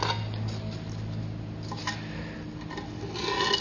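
Blunt knife blade dragging through window tint film on glass, a few faint scraping strokes; it cuts like sandpaper because the blade is worn out.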